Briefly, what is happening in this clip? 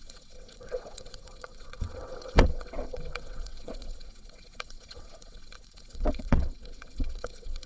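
Muffled underwater sound heard through a camera housing during a night spearfishing dive, with a few sharp knocks.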